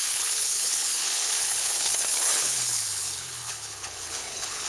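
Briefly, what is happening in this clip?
Light Super Stock pulling tractor's turbocharged diesel engine under full throttle.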